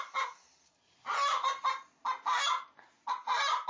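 Hen in a nest box squawking loudly in four harsh bursts, one after another, in protest as a hand reaches under a sitting hen for her eggs.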